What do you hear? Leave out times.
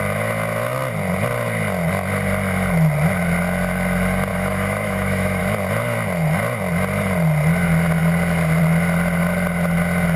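Yamaha YZ250F four-stroke single-cylinder dirt bike engine heard from on board, running steadily at trail speed.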